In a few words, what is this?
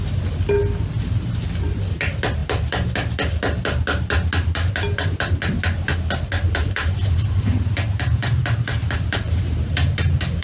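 spoon on pomegranate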